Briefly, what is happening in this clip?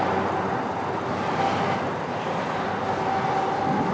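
Steady highway traffic noise.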